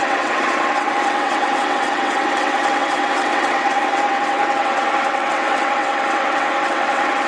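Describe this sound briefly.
Milling machine running a face-milling cutter across the deck of a Willys F-head engine block on a light one-thousandth-inch finishing pass: a steady mechanical whine and hiss with a fast, even ticking.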